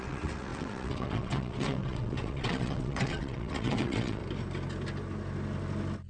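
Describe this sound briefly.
Diesel engines of a Komatsu mini excavator and a dump truck running steadily.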